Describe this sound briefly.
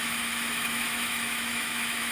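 Personal watercraft (jet ski) engine running steadily while cruising, a steady drone under a broad hiss.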